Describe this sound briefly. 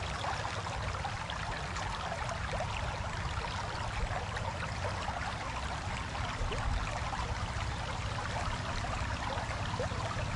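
Steady rush of water flowing fast over the shallows of an irrigation canal, with a low rumble underneath.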